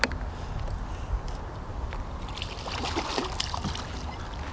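Water sloshing and splashing at the side of a kayak as a just-caught largemouth bass is handled, with scattered small knocks and a steady low rumble underneath. The splashing is busiest about three seconds in.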